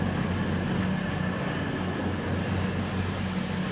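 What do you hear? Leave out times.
Class 222 Meridian diesel multiple unit's underfloor diesel engines running, the engine note rising as the train picks up speed alongside the platform. Later on there is a rhythmic clatter of wheels.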